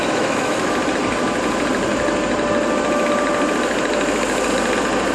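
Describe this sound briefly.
British Rail AC electric locomotive moving slowly along the platform and drawing to a stand, giving a loud steady drone with two held whining tones.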